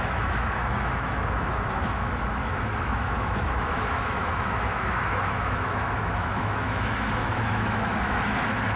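A vehicle on the move, with a steady low engine hum and road rumble.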